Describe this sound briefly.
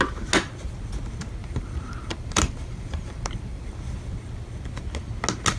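Scattered small clicks and taps of a screwdriver and fingers on the retaining screw and M.2 2242 SSD inside an opened laptop case, as the drive is unscrewed and lifted out.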